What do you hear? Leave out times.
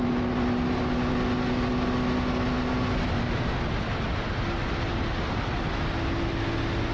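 Heavy wind rush on the microphone at over 200 km/h on a BMW R1300 GS, with the 1300 cc boxer twin's steady engine note underneath.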